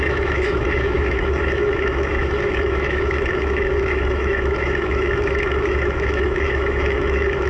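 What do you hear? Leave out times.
Steady wind rush on the microphone of a bicycle-mounted camera while riding, with a constant hum running under it.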